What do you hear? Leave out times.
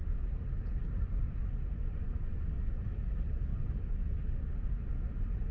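Steady low rumble inside a OUIGO high-speed train running on the line.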